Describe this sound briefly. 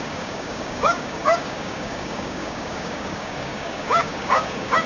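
A dog stranded in a flooded river yelping and whimpering in distress.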